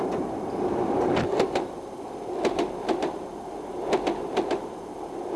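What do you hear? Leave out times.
Train passing overhead on a railway bridge, heard from beneath.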